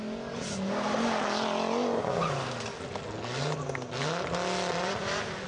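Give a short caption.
Rally cars at full throttle.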